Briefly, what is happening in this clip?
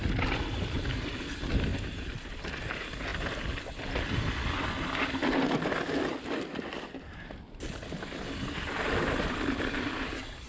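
Cannondale Jekyll mountain bike descending loose, rocky singletrack: tyres crunching over dirt and stones, with frequent knocks and rattles from the bike over rough ground and wind buffeting the microphone.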